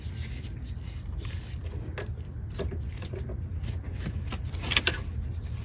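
Gloved hands handling hoses and an electrical connector in a car's engine bay: faint rustling with a few short clicks, the sharpest about four and a half seconds in, over a steady low rumble.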